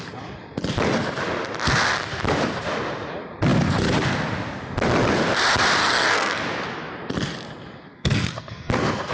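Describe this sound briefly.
Aerial fireworks firing in quick succession, likely a multi-shot cake.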